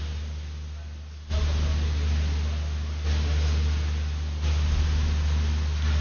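Steady low electrical hum with broad hiss, the noise of a remote guest's audio line with nobody speaking. The noise dips for about a second and a half, then jumps back up abruptly.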